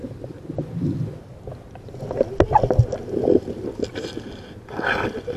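Muffled underwater water movement, sloshing and bubbling, with scattered small knocks and one sharp knock about two and a half seconds in. A brief rush of bubbling noise comes near the end.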